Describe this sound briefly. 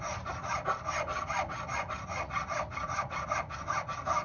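Wooden mallet head being abraded by hand with fast back-and-forth scraping strokes, steady for most of the first two-thirds.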